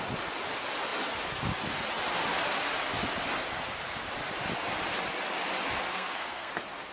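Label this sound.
surf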